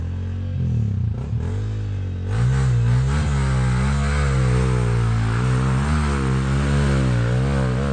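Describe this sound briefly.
Dirt bike engine revving up and down as the rider climbs a steep, muddy trail, its pitch wavering constantly.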